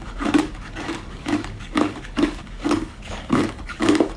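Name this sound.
ice chewing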